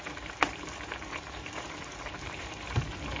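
Prawns simmering in a sauce in a nonstick wok: a faint, steady sizzling bubble, with three light clicks.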